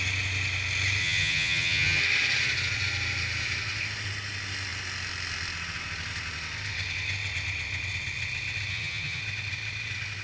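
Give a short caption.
Snowmobile engine running at low speed as the sled creeps along, with a steady hum and a hissing whine over it that rise and fall with the throttle.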